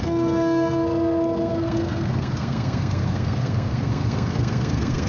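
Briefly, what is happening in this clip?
Diesel locomotive horn sounding a chord of several steady notes.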